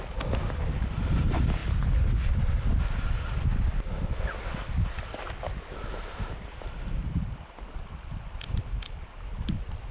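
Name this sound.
footsteps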